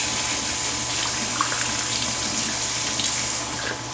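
Kitchen faucet running into a stainless steel sink as hands are rinsed under the stream, shut off about three and a half seconds in.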